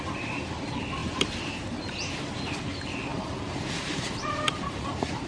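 Chickens calling in the background: short, high calls repeated irregularly, with a few sharp clicks.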